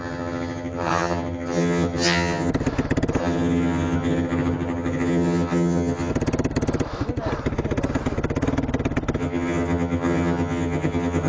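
Single-cylinder engine of a big-bore Hero Xpulse 200 running steadily at low revs. It is struggling to make power, which the riders put down to the thin air at altitude or to dust that has got inside it.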